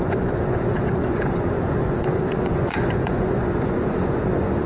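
A few light clicks and taps of a plastic engine air filter housing being handled and fitted, the sharpest about three seconds in, over a steady background hum.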